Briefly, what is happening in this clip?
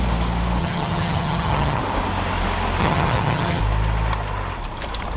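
Land Rover ambulance camper's diesel engine labouring off-road, its note rising and falling with the throttle.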